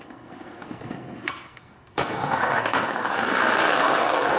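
Skateboard landing with a sharp slap about two seconds in, after a light click, then the urethane wheels rolling loudly and steadily across rough concrete.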